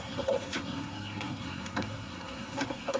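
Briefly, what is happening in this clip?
A screwdriver prying at an engine's oil pump pickup tube to work it out of its O-ring seal: scattered metal clicks and taps mixed with short squeaks.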